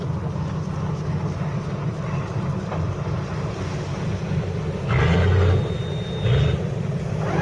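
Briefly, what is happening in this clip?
Boat engine running steadily with water and wind noise.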